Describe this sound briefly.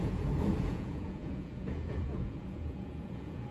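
Running noise inside a Nagoya Municipal Subway N3000-series car in motion: a steady low rumble of wheels on rails and traction equipment.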